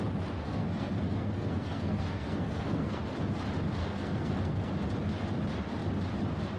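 A whole line of tapans, large double-headed folk drums, played together in a fast, dense roll. The beats blur into one continuous rumble, with no separate strokes standing out.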